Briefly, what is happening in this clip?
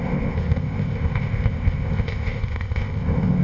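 Opel Astra GSi rally car's four-cylinder engine heard from inside the cabin.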